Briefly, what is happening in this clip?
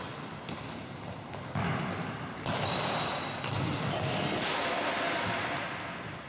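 Futsal balls being kicked and bouncing on a sports-hall floor: irregular sharp thuds that ring on in the hall, with a few short high squeaks.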